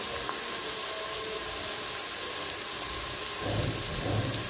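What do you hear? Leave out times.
Grated garlic sizzling gently in a little oil in a pressure-cooker pot over low to medium heat, a steady soft hiss as it browns toward golden.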